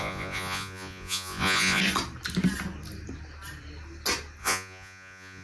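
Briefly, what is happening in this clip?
Clinks and clicks of dishes and cutlery during a meal.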